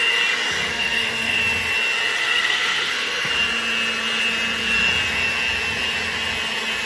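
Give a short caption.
Electric hand mixer running steadily, its beaters whirring through cake batter in a bowl, with a constant high-pitched whine.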